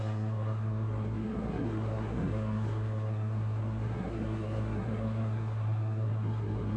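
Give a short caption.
Scag Tiger Cat zero-turn mower running steadily under load, its engine humming while the 61-inch deck's blades cut grass.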